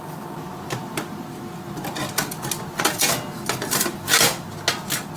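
MacBook Pro's loosened aluminium bottom case being handled and lifted off: a couple of faint clicks, then a quick run of sharp metallic clicks and clatters in the middle, the loudest two near the end.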